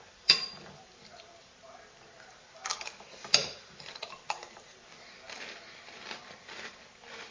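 A metal spoon clinks sharply against a cereal bowl twice, about three seconds apart, with smaller scrapes and clicks in between. Then Reese's Puffs cereal is chewed with a crunch, about two bites a second.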